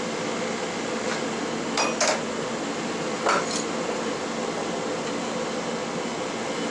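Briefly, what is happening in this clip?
A steady fan-like drone in the smithy, under a handful of scattered sharp clinks and knocks of steel on the anvil as the hot bar and tools are handled.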